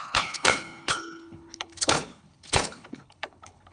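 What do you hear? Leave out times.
Rapid strings of gunshots from revolvers, lever-action rifles and shotguns, with steel targets ringing out at several pitches as they are hit.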